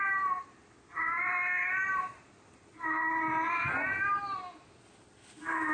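Cat screaming from a video played on a TV: a series of long, drawn-out yowls, four in a row with short pauses between them.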